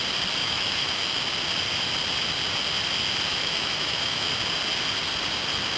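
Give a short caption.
Kawasaki ZR-7S motorcycle, its air-cooled inline-four engine running under heavy wind and road noise at speed.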